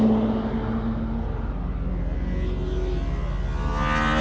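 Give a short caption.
Ferrari engine at speed passing by on the track, its note climbing.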